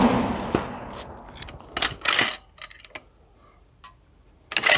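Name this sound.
rifle shot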